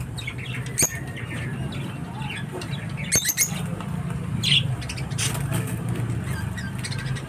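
Rosy-faced lovebirds giving short, shrill squawks and chirps in scattered bursts, with a flutter of wings about halfway through. A steady low hum runs underneath.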